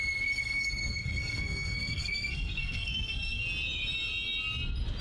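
Hamburg S-Bahn class 472 electric train running past at speed: a steady rumble of wheels on rails under a high, steady squeal that about halfway through breaks into several wavering high tones. A few clicks come near the end.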